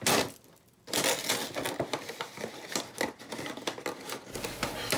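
Paper covering of a punch-box hole being punched through: a short tearing burst, then a run of rustling, crinkling and small clicks as fingers dig through the torn paper inside the hole.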